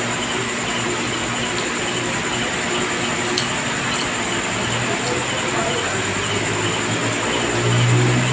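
Steady room background noise: hiss with a low hum and a thin, steady high-pitched whine, broken by a few faint clicks. The low hum grows louder near the end.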